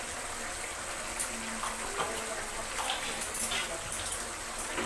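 Paneer curry gravy simmering in a pan on a gas stove: a steady hiss with scattered small pops and clicks.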